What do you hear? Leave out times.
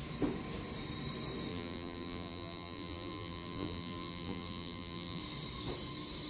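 Taiwan Railway EMU3000 electric multiple unit rolling past a station platform.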